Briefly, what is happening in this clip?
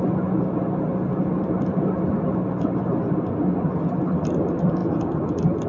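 Steady low whirring hum with a faint held tone.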